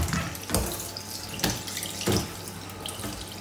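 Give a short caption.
Kitchen tap running into a stainless steel sink while a whole trout is rinsed by hand under the stream, with splashing and sharp knocks of the fish and hands against the steel sink and drainer.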